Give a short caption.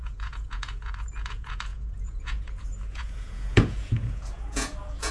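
Small clicks and rattles of plastic and metal parts as the opened Bosch cordless jigsaw's mechanism is handled, with a few sharper knocks, over a steady low hum.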